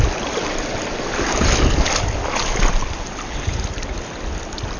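Shallow creek riffle running, with water splashing and sloshing around a dip net swept through the current and a person wading, loudest about one and a half to three seconds in. Wind rumbles on the microphone underneath.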